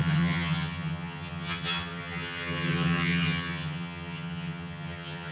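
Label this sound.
metal clink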